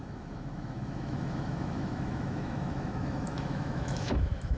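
Steady low rumble of a car, swelling slightly and then easing, with one sharp knock about four and a half seconds in.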